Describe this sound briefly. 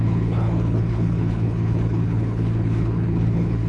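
Steady low hum of a car's idling engine heard from inside the cabin, with a man talking over it.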